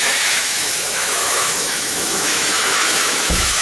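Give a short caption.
A steady, fairly loud hiss.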